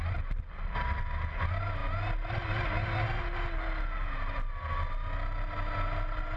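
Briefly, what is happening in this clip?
Onboard sound of a Vaterra Twin Hammers RC rock racer driving: its electric motor and gears whine, rising and falling in pitch with the throttle, over a constant rumble and rattle from the chassis and tyres on pavement and brush.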